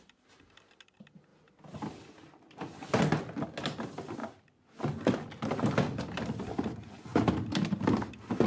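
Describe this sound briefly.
Clear plastic storage drawers being pulled open and shut and their contents rummaged through.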